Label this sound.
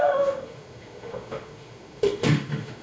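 kitchenware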